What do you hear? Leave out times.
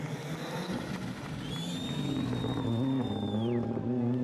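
Ford Fiesta rally car engine revving hard through the stage.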